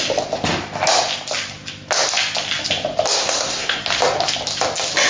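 Cat scrambling and pouncing after a wand toy on a laminate floor: a quick, irregular run of paw taps, claw skitters and scuffs, with the toy dragging and swishing over the boards.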